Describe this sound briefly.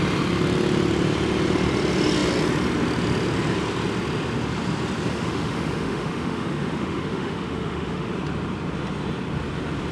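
Motorbike engine running steadily at road speed, with wind rushing past and the engines of nearby motorbikes; the sound swells slightly now and then.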